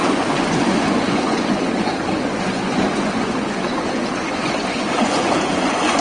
Newton Rd, Isle of Arran, UK - Lochranza
Walk on the coast near Lochranza on Isle of Arran in a lull between the storms. Recorded with Zoom H2n.